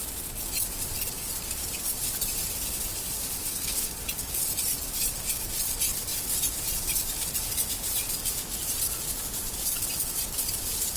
Sound effects > Objects / House appliances
CHAINMvmt-Blue Snowball Microphone, MCU Chains, Rattling, Rustling Nicholas Judy TDC
Chains rattling and rustling.